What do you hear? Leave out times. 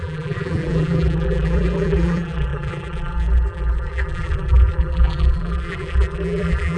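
Dirt bike engine running, its note shifting a few times.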